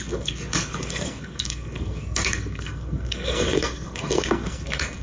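Someone eating: chewing, with scattered light clicks and clinks of cutlery against dishes.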